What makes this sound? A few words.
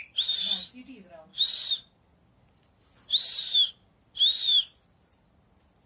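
whistle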